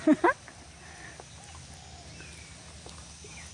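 A few faint, short bird calls over quiet open-air background.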